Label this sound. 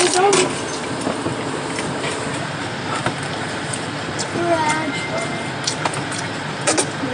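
voices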